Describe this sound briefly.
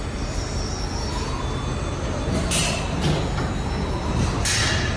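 Machine sound of a rotating octagonal pharmaceutical blender drum.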